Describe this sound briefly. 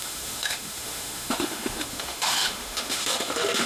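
Metal spoon scraping and tapping on a hot cast-iron bungeoppang (fish-shaped pastry) mold as shredded cheese is spread over it, over a steady sizzle of the cheese cooking.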